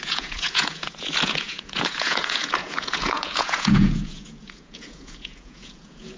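Plastic wrapping crinkling and tearing as it is pulled off a stack of engine bearing shells, with one loud dull thump about three and a half seconds in. After the thump it is quieter, with a few light clicks of the shells being handled.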